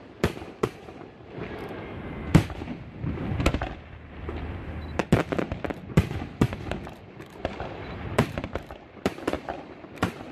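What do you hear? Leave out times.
Fireworks display: aerial shells bursting one after another, dozens of sharp bangs at irregular intervals with a continuous rumble between them.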